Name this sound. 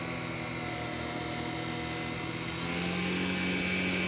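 car engine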